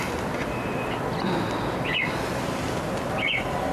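A small bird chirping, three short high notes spread a second or more apart, over a steady background hiss.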